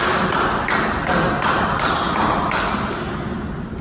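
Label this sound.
table tennis ball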